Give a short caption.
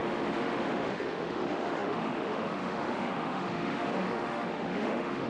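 Steady room noise in a classroom: an even hiss-like wash with no distinct events.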